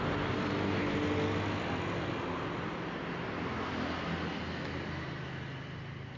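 A road vehicle's engine hum with road noise, steadily fading as it moves away.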